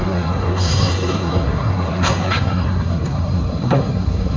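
Steady low machine hum, with a short hiss about a second in and two sharp metal clicks or knocks later on.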